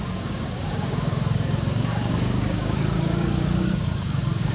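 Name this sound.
rumble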